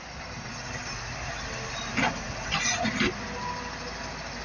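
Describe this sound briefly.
Diesel engines of a Caterpillar 320 excavator and a dump truck running steadily.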